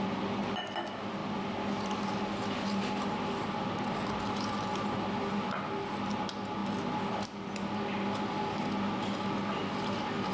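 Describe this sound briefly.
Glass stirring rod clinking and scraping against a glass beaker as concentrated sulfuric acid is stirred into damp table sugar, a few sharp clinks over a steady background hum.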